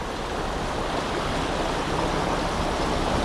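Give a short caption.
Four-wheel drive wading across a flooded causeway: a steady rush of water churning against the wheels and body, with the engine running low underneath.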